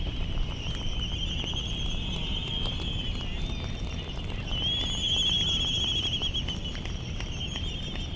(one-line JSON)
{"title": "United States Minor Outlying Islands - Midway Atoll soundscape ...", "date": "2012-03-15 07:30:00", "description": "Midway Atoll soundscape ... Sand Island ... bird call from Laysan albatross ... white tern ... black noddy ... distant black-footed albatross and a cricket ... open lavaliers on mini tripod ... background noise and some wind blast ... one or two bonin petrels still leaving ...", "latitude": "28.22", "longitude": "-177.38", "altitude": "9", "timezone": "GMT+1"}